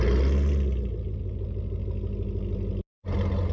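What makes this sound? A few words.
car engine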